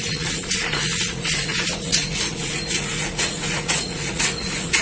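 Scissors snipping through a paper blouse pattern, a steady run of short cuts at about two or three a second along a curve, over a faint steady hum.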